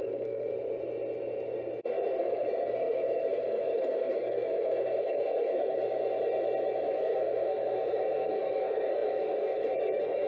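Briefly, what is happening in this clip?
Lionel O-gauge model train running on the layout.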